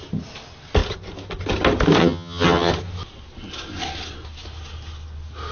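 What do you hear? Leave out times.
Irregular knocks and taps of hands and tools working a plastic bathtub wall surround panel into place.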